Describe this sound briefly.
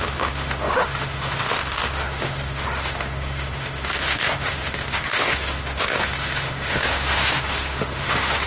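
Plastic mailer bag and bubble wrap crinkling and crackling as hands handle and unwrap them, in irregular bursts of rustle.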